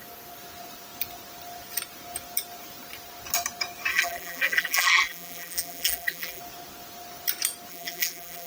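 Light clicks and taps of small model train coach parts being handled on a tabletop, with one brief louder scrape a little past halfway.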